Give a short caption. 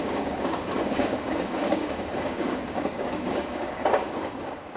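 Container freight train running across a railway bridge, its last wagons passing and the rumble fading steadily as it pulls away, with a few separate sharp clicks along the way.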